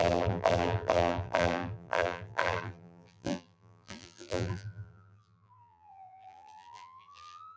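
Claw hammer blows on the top of a termite-eaten timber patio post, about two and a half a second, knocking it loose from the beam; the blows grow quieter and stop about two and a half seconds in, followed by two single knocks. After that a faint whine falls and then rises in pitch for about three seconds.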